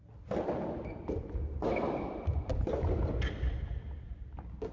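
A quick run of sharp knocks and thuds echoing in a large gym hall, three of them much louder than the rest, with a low rumble under them and a brief squeak.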